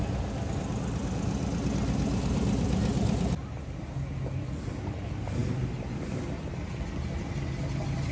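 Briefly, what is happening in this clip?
Classic car engines running loud with a heavy low rumble, in short cut-together clips.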